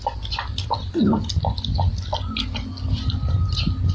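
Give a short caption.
Puppy lapping liquid from a plastic bowl.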